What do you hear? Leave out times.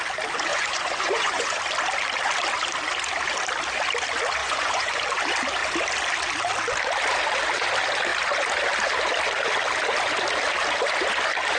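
Shallow stream running over rocks: a steady babble of flowing water.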